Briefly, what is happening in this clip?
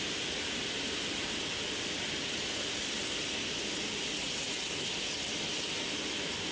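Steady hiss of steam from two standing steam locomotives, with no exhaust beats.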